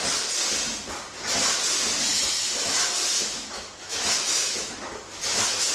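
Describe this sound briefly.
Packaging-line machinery venting compressed air.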